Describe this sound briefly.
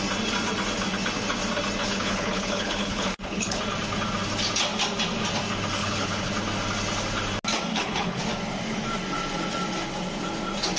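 Steady workshop machinery noise.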